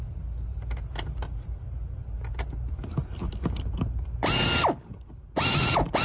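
A few light clicks of a ratchet on the rear shock's upper mount nut, then three short, loud bursts of a cordless power tool spinning the nut, each about half a second long with a steady whine.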